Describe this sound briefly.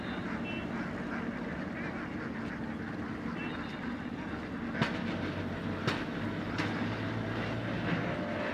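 A large flock of domestic ducks quacking and chattering continuously as they feed in water.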